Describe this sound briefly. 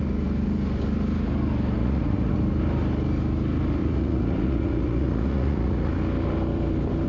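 ATV engine running steadily while riding over a gravel track.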